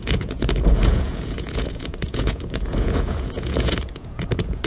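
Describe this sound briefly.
Dried reformed gym chalk crushed and crumbled between the fingers: continuous irregular dry crunching and crackling.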